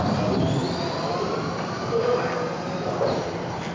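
Several electric RC cars racing on an indoor carpet track, their motors whining up and down in pitch as they accelerate and brake. A sharp knock comes just after the start, and two softer knocks follow later.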